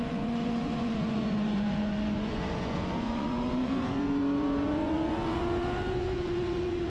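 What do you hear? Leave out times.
Suzuki sport bike's engine heard onboard at track speed, its pitch climbing under throttle and sweeping down under braking into corners several times, over a constant rush of wind.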